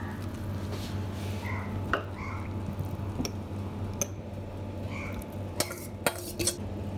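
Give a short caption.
A spoon clinking and scraping against a bowl and baking dish.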